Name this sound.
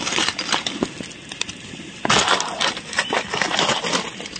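leaf litter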